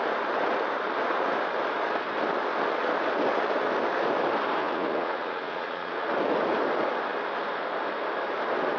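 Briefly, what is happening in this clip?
Wind rush and motor and propeller noise of a Nano Talon FPV plane in flight, picked up by its onboard camera: a steady rushing noise with a faint steady hum under it and a few louder surges.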